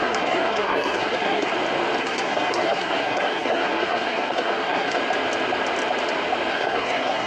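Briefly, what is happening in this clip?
Steady road and engine noise heard inside the cabin of a moving car.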